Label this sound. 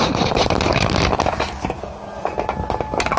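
camera handling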